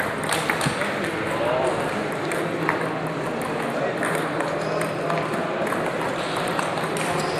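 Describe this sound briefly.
Table tennis balls clicking against the tables and bats in quick, irregular strokes from rallies on several tables, over steady background talk.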